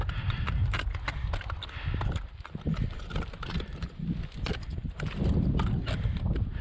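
Hiking boots stepping and scuffing on bare granite in an uneven rhythm of short knocks and clicks, with a gloved hand gripping and handling a steel cable lying on the rock, over a steady low rumble.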